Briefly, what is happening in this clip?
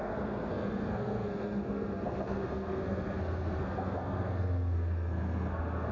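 Steady rushing noise of road traffic on a bridge deck.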